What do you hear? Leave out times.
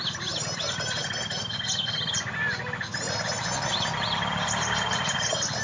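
Sunbird calls.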